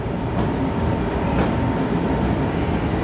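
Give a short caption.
Steady background noise with a faint constant hum and no distinct events apart from a couple of faint ticks.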